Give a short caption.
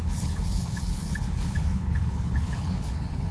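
Inside the cabin of a Nissan Ariya electric SUV moving slowly: a steady low road and tyre rumble with the air-conditioning fan blowing, and no engine sound.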